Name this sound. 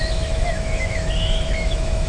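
bird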